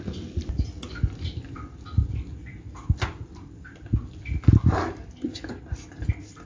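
A spatula scooping and scraping cooked potato and spinach out of a non-stick pan and dropping it into a stainless steel bowl, with scattered soft knocks of utensil on pan and bowl. The loudest knocks come about three and four and a half seconds in.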